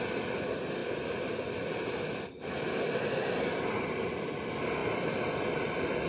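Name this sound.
gas torch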